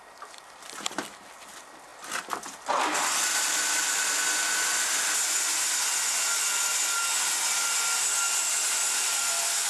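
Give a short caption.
Jonsered electric band sawmill cutting a board from a beam.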